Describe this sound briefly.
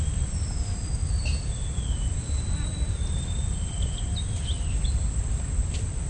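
Outdoor ambience: a steady high-pitched insect buzz, with a few short bird chirps and whistles over the first two-thirds, above a low rumble.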